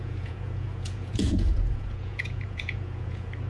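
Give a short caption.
Small clicks and ticks of screws and a small screwdriver being handled while screws are fitted into a Daiwa Sealine 300H reel.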